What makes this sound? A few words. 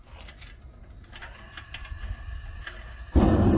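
propane burner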